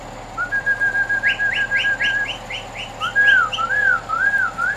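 A person whistling in quick varied phrases: a rapid even trill, then a run of short rising chirps, then a few slow arching notes.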